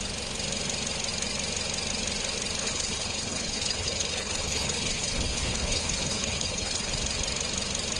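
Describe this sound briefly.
2014 Nissan NV200's 2.0-litre four-cylinder engine idling steadily, with a fast, even ticking over the top. The engine is fully warm after about half an hour of running.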